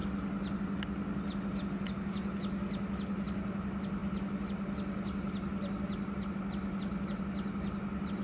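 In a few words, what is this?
engine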